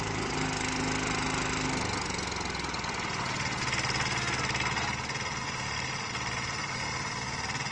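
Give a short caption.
The engine of a walk-behind double drum roller running steadily, with a low, even hum.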